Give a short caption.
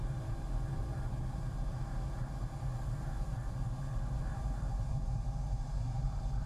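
Emuge HPC-Jet-Cut 3/8 in solid carbide end mill milling 316 stainless steel on a CNC machine: a steady cutting noise with a strong low rumble.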